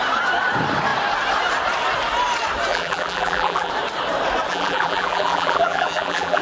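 Studio audience laughing steadily, a dense mass of many voices.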